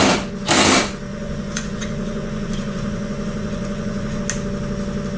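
A few faint, short clicks of a jumper wire and its spade connector being handled at a floor buffer motor's start-switch terminals, over a steady background hum.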